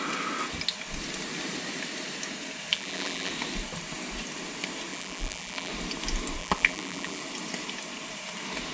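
Battered smelt frying in hot oil in a pan: a steady sizzle, with a few sharp ticks scattered through it.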